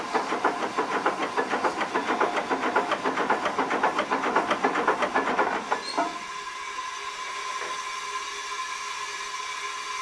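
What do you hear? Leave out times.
Crane hoisting a heavy locomotive part on chains.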